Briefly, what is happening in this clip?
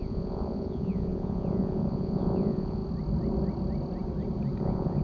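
Jet engines of a four-engine Boeing 747-400 airliner passing overhead on approach to land, heard from the ground as a steady low rumble.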